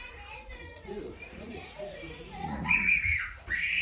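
Background chatter of several voices, children's among them, with a loud, high-pitched child's voice near the end.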